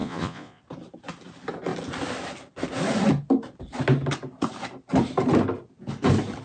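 A cardboard toy box being handled and opened: rustling, scraping and light knocks of cardboard, with the sound cutting out briefly several times.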